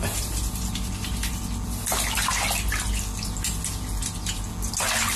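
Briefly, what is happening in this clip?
Hands kneading and rinsing a lump of chewed chewing gum in a plastic basin of water: irregular splashes and sloshes, over a steady low hum.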